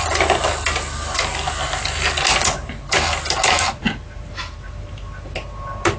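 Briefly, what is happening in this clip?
Beta cassette being pushed into a Sony EDV-5000 ED Beta VCR and drawn in by its cassette-loading mechanism: a series of clicks and clunks.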